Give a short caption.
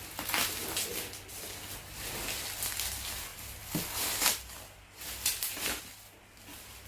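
Black plastic shipping bag crinkling and rustling in irregular bursts as it is handled and pulled open, with a few sharper crackles.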